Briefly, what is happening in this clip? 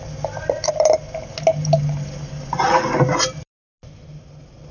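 Thick hot orange marmalade poured from a metal pan into a glass jar.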